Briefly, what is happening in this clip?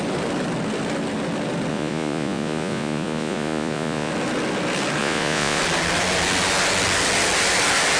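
Racing motorcycle engines running hard on the circuit, a steady mass of engine noise.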